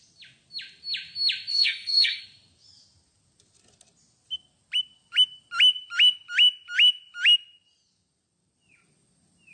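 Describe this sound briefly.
Mangrove whistler singing three phrases of clear whistles. The first is a run of about six quick downslurred notes.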